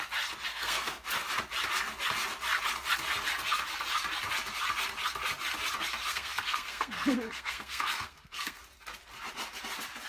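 A cat digging in a plastic litter tray of pelleted litter: fast, irregular scratching and raking as its paws scrape the pellets and the tray, tailing off near the end.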